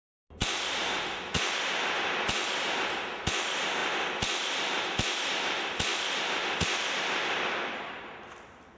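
M16-type rifle fired in semi-automatic mode: eight single shots about a second apart. The loud reports run together in a continuous echo that dies away about a second after the last shot.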